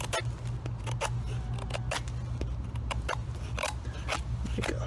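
Straight-bladed knife shaving curls off a dry, dead stick to make a feather stick: about ten short, sharp scraping strokes at an uneven pace.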